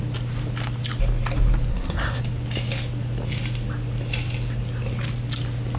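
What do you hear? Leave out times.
Close-miked chewing of cheesy loaded fries with the mouth closed: small wet mouth clicks and soft crunches scattered through, over a steady low hum.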